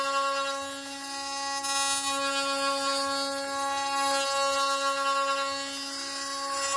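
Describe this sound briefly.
Drill press running steadily with a steady motor whine while an end-mill bit cuts a slot in a wooden board; the cutting noise rises and falls as the bit works through the wood.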